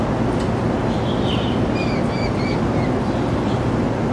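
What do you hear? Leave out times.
Steady low rumble of city background noise.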